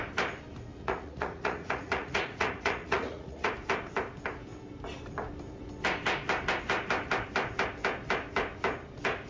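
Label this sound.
knife chopping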